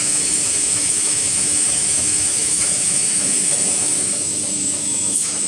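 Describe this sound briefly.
Semi-automatic kitchen towel roll packing machine and its belt conveyor running: a steady hum under a loud, steady high-pitched hiss.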